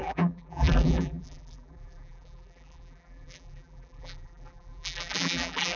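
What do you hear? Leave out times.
A door being opened and shut: a few sharp clicks and knocks.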